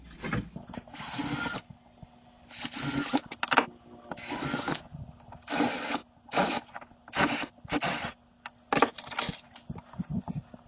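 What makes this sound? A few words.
drill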